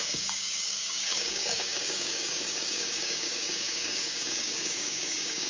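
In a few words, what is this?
kitchen tap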